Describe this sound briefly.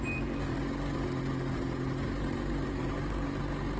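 Ski-Doo 850 E-TEC two-stroke twin snowmobile engine idling steadily just after starting, running to power the newly installed LED lights.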